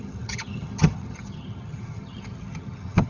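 Honeybees buzzing around the hives, broken by two sharp knocks about two seconds apart.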